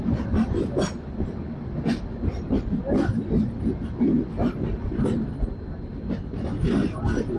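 Passenger train running on the rails: an LHB coach's wheels clatter over rail joints in an irregular series of knocks above a steady rumble.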